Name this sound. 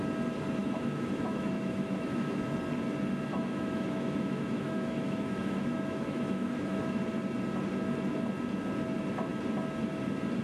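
forge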